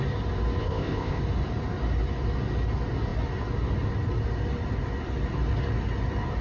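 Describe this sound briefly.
Steady low rumble of wheels on rail heard inside a moving Amtrak Texas Eagle passenger car.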